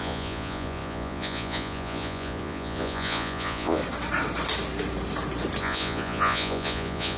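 A dog whimpering softly, with scattered short clicks of its claws on a wooden floor as it steps about on its hind legs.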